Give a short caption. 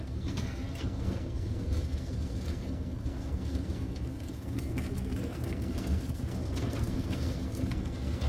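A vehicle running steadily with a low rumble.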